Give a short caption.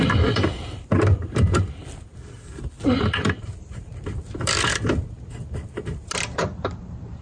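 Socket ratchet clicking and metal tools clinking in short, separate bursts as corroded jet pump bolts are worked loose.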